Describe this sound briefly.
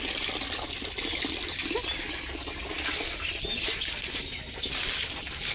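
Water trickling and running steadily over waterlogged ground, with a few faint clicks and rustles scattered through it.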